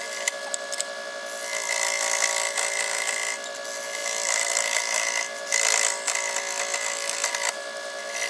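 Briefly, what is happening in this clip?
Scroll saw cutting through a small pine workpiece: a steady buzz from the reciprocating blade, with a rasping sawing noise that swells and eases a few times as the wood is fed. It sounds thin, with no low hum.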